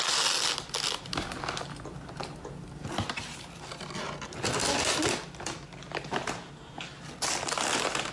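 Cardboard pizza box being opened and handled, with paper crinkling. There is a loud rustle right at the start, then further bursts about five seconds in and again near the end.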